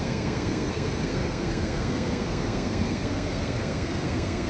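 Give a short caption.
A large waterfall and the rocky stream at its foot rushing, a steady, unbroken sound of water.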